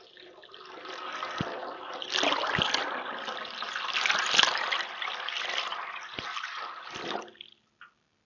Sound effects > Natural elements and explosions
hydrophone test
Hello. Just recording i got from testing my diy hydrophone. Funny enough the fact that i crafted contact mic at first then i realized, that i can turn in into hydrophone using some household stuff. Recorded using Tascam dr-05x.
barrel, fluid, hydrophone, liquid, splash, stream, test, water